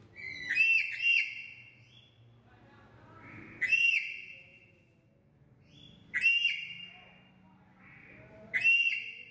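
Black-capped lory giving loud whistling calls: a quick pair about half a second in, then single calls roughly every two and a half seconds, each a short upward-sweeping whistle with a harsh, ringing edge.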